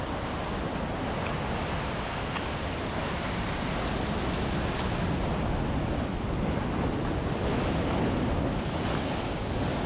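Sea surf washing against a rocky shore, with wind buffeting the microphone.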